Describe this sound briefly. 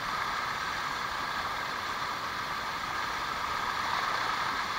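Shallow water of a waterfall rushing steadily over rock.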